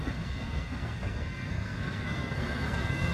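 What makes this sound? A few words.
freight train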